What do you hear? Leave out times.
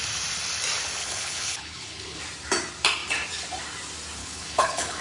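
A metal slotted spoon clinks against a steel karahi and a steel plate as cooked chicken pieces are lifted out.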